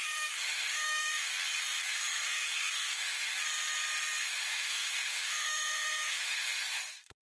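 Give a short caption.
Milling machine running an end mill through small pieces of metal clamped in a vise.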